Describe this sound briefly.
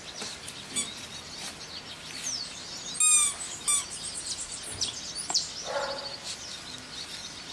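Wild birds chirping: scattered short high calls.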